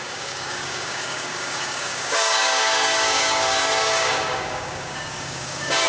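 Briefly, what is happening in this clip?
Union Pacific SD70ACe locomotive's air horn sounding the grade-crossing pattern as the train approaches.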